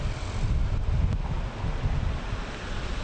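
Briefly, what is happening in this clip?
Wind rumbling on the microphone, mixed with the sound of road traffic.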